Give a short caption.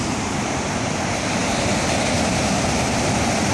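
Ocean surf breaking and washing over a rocky, stony shore.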